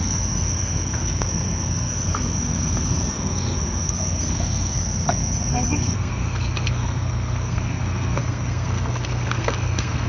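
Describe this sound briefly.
Crickets trilling faintly at a steady high pitch.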